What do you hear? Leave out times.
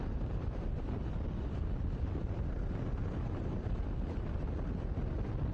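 Loud, steady wind buffeting on the microphone of a Yamaha motorcycle riding at speed.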